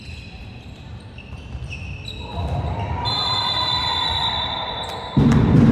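An indoor court game in a sports hall: ball bounces and short high squeaks on the floor, growing busier partway through. About five seconds in, a louder wash of voices and hall noise comes in.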